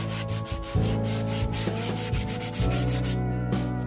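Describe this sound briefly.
Sandpaper rubbed by hand over a hard black plastic fender in quick back-and-forth strokes, smoothing the plastic for repair.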